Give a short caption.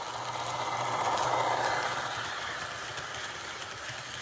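Sound-decoder diesel engine sound from HO scale Rail Runner model locomotives running along the track.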